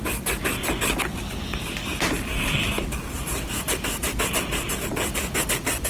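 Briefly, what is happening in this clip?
Yellow colored pencil scratching on paper, colouring in with quick, even back-and-forth strokes, faint, with a few louder taps of the pencil.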